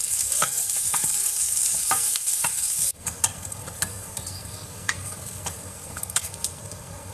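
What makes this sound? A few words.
frying onions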